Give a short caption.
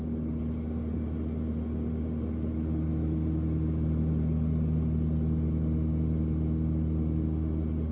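A propeller airplane's engine and propeller droning steadily in flight, heard inside the cabin.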